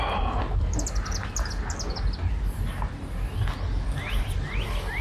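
Birds singing: a quick run of short high chirps about a second in, then a series of short rising whistled notes, about three a second, from about four seconds in. A low rumble runs underneath.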